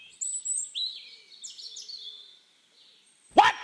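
Birds chirping in short, high calls, then a brief silence and a sudden loud, short cry near the end.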